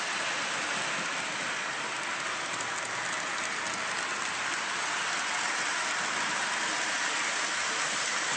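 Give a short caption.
O scale model train running on the layout's track.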